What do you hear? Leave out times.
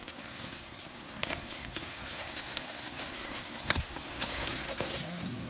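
People pushing on foot through dense undergrowth: leaves and branches rustling and brushing against clothing, with frequent sharp snaps and crackles of twigs.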